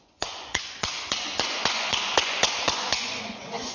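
Hands clapping in a steady, even rhythm: about eleven sharp claps, nearly four a second, stopping a little after three seconds.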